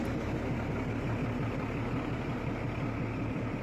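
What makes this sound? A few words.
diesel train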